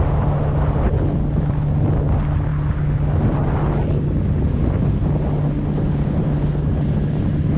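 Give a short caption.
Small fishing boat's engine running at a steady pitch, half buried under heavy wind buffeting the microphone. Gusts of wind and wash swell up several times over the drone.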